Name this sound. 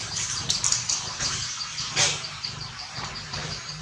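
insect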